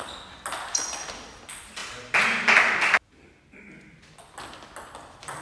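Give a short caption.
Table tennis rally: the celluloid-type ball clicking off the rubber bats and bouncing on the table in a quick run of sharp pings.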